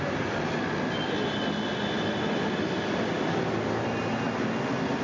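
Steady background noise of passing road traffic, with a faint high whine about a second in.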